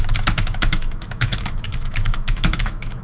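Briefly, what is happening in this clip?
Computer keyboard typing.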